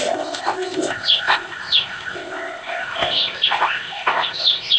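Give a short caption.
Bird calls: many short, high chirps that drop in pitch, repeated throughout.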